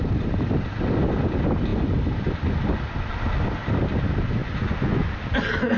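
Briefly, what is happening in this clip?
Loud, steady low rumble of background noise.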